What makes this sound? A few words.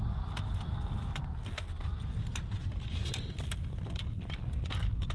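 camping gear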